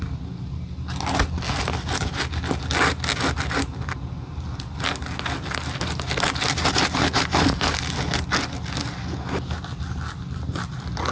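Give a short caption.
A metal spatula scrapes and pries along the seam between a leather slipper's lining and its sole.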